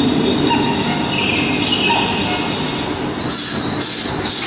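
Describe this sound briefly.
Standing Keihan 9000 series electric train humming at the platform.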